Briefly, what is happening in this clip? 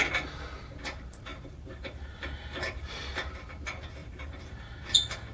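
Small metallic clicks and knocks of bolts being started by hand into a driveshaft's bolt flange.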